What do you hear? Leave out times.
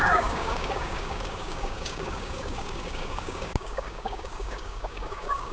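A rooster crowing.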